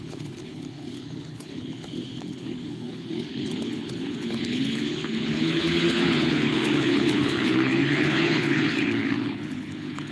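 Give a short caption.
Several ice speedway racing motorcycles running together, their engines revving up and down in overlapping tones as they race through the corners.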